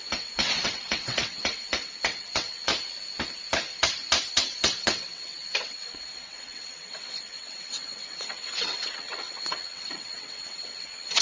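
A quick series of sharp knocks on the bamboo treehouse, about three or four a second, that stops about six seconds in, over a steady high-pitched insect drone.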